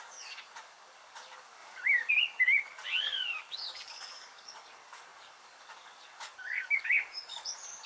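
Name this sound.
songbird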